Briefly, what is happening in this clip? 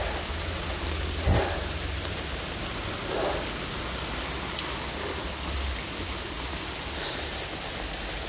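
Steady rain falling, with a few sharp taps of water drops landing close by, dripping off a rock overhang.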